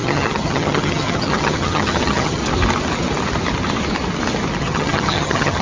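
Footsteps walking on a damp paved street, with light rain pattering on an umbrella overhead. Steady throughout.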